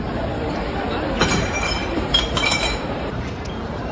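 Two clusters of sharp clinks with a short ring, about one and a half seconds in and again around two and a half seconds in, over the chatter of a crowd.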